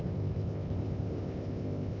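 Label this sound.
propeller plane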